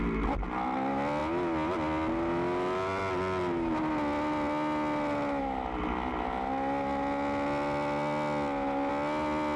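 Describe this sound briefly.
A 2016 Aprilia Tuono V4 1100 Factory's V4 engine through a baffled Austin Racing GP1R exhaust, revving up under acceleration, dipping briefly at gear changes and falling away under braking, several times over. Wind rushes past the microphone at speed.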